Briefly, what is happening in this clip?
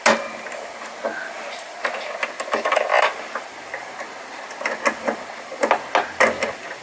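Small irregular clicks and taps of plastic and metal parts as the presser foot is removed and the embroidery foot fitted on a Brother NV180D sewing/embroidery machine.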